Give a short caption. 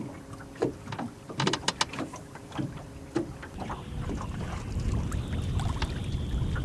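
Small trolling boat under way slowly.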